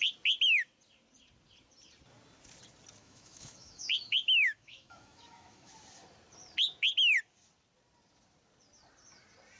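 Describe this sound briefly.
Red-whiskered bulbul calling.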